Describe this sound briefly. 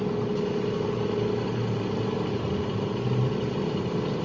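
A steady engine drone with a held hum in it, running evenly throughout.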